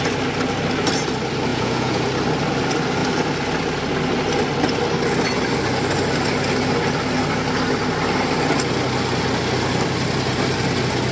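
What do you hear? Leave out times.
John Deere tractor's diesel engine running steadily under load while driving a Green System rotavator, its blades churning dry soil.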